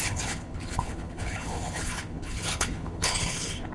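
A metal spoon stirring a liquid juice mixture in a steel pot, scraping and clinking against the pot's sides, with a louder scrape about three seconds in. A faint steady low hum runs underneath.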